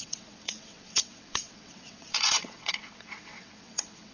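Zen Magnets neodymium sphere magnets clicking sharply against each other as they are handled and snapped into place: single clicks about half a second apart, with a quick cluster of clicks about halfway.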